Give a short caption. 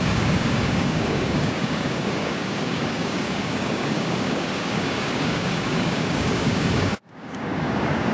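Steady roar of breaking surf.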